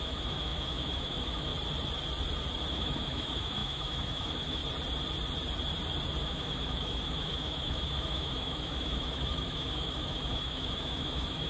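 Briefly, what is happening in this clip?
Indoor skydiving wind tunnel running.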